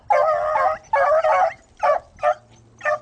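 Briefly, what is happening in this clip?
A pack of beagles baying on a rabbit's track.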